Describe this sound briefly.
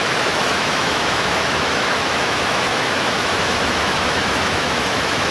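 Heavy rain falling steadily: an even hiss with no thunder.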